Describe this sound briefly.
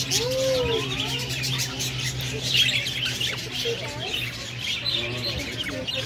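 A flock of budgerigars chirping and chattering, many quick high chirps overlapping without a break, over a steady low hum.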